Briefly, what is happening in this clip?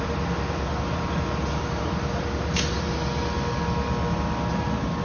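Steady low drone of heavy machinery running, with a constant hum over it.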